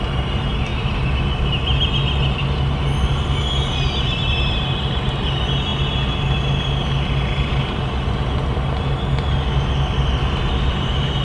United States Minor Outlying Islands - Laysan albatross soundscape ...
Sand Island ... Midway Atoll ... soundscape ... laysan albatross ... white terns ... black noddy ... bonin petrels ... Sony ECM 959 one point stereo mic to Sony Minidisk ... background noise ...